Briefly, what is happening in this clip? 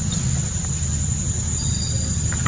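Insects droning in one steady, high-pitched tone, over a low rumble, with a few faint short calls now and then.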